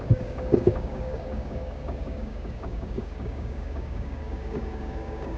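Cardboard figure box picked up off a table and handled, with three soft knocks in the first second as it is gripped and lifted, then quieter rustling, over a steady low background hum.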